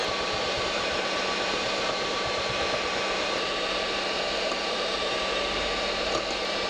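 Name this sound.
hand mixer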